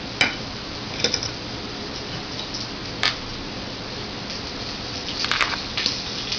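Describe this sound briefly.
A fork clicking and scraping against a plate several times as fried fish is cut, over a steady sizzling hiss of a fish fillet frying in a pan.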